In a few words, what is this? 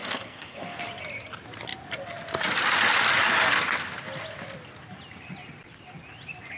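leaves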